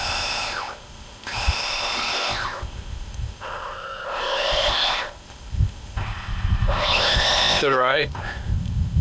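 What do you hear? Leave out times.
Electric motors of a 1/14-scale radio-controlled dump truck whining in a series of short bursts that rise and fall in pitch as the truck works its dump bed and drives.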